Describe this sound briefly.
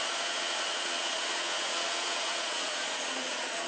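Preethi Zodiac 2.0 mixer grinder's motor running at speed with a steady whirring and a high whine.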